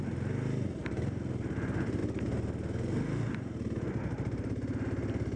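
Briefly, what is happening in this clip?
Motorcycle engine running steadily under way.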